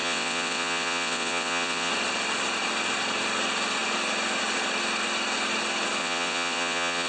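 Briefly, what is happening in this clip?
Old Tecumseh single-cylinder lawn mower engine running steadily at a constant speed, freshly restarted after a homemade intake repair following 20 years in a shed.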